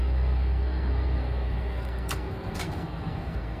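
Low, steady rumble of a bus engine that fades out about two and a half seconds in, with two sharp clicks around then.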